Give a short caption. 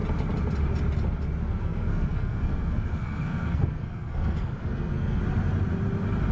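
Cabin noise of a moving van: steady engine and road rumble.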